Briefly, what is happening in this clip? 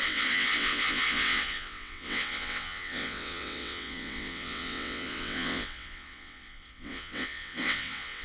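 Honda CR125 two-stroke motocross bike being ridden, its engine revving up and falling back many times as the throttle opens and closes.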